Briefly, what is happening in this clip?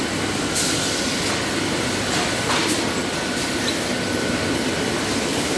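GHD Hartmann Automat PP 30 pillow packaging machine and its plastic mesh infeed conveyors running.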